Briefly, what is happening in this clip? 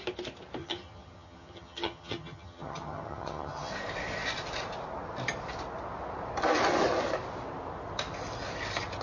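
Mortar being worked by hand with a trowel on concrete blocks: irregular scrapes of the blade on mortar and block, with sharp metallic clinks, some ringing briefly.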